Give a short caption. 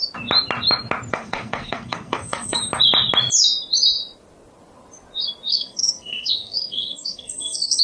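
Small birds chirping and tweeting.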